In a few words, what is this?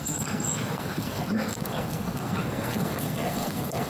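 dog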